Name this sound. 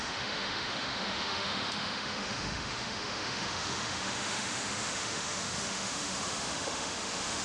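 traffic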